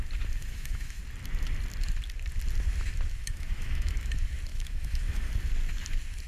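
Wind buffeting an action camera's microphone during a fast ski descent, over the hiss of skis cutting through powder snow. The hiss swells and fades about once a second with the turns.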